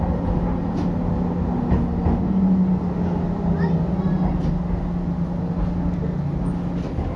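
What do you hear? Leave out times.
Hokuetsu Express electric train heard from inside, braking into a station.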